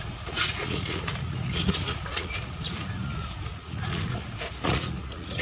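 A boat's engine runs steadily with a low rumble, mixed with scattered knocks and clatter from dive gear being handled on deck.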